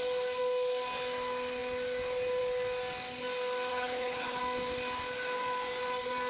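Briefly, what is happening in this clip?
CNC router spindle running with a steady whine while its bit cuts a groove along a wooden slab, with the rushing noise of the cut underneath.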